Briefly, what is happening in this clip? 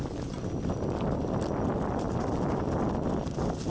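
Mountain bike rolling over a rough trail covered in dry leaves.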